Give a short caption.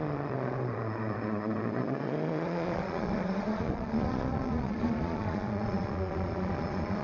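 Drone's electric motors and propellers whining steadily, picked up by the onboard camera. The pitch wavers as the throttle shifts.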